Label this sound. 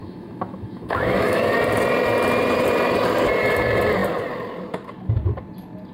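hand mixer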